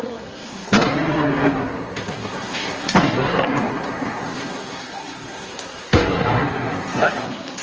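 Four loud explosions from bombardment, each a sudden blast followed by a long fading echo between buildings.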